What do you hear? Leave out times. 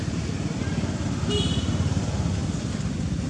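Steady outdoor background rumble, typical of nearby road traffic, with indistinct voices.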